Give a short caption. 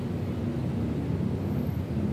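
Steady low rumble of road traffic, cars passing on the street below.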